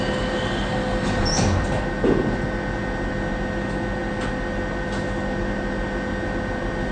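Inside a Tatra T4DC tram: a steady hum made of several held tones. A brief high squeak comes about one and a half seconds in, and a single knock follows just under a second later.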